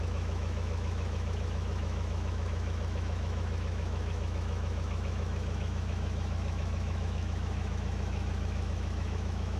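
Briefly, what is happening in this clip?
A boat engine idling steadily: a deep, even drone that holds the same speed throughout.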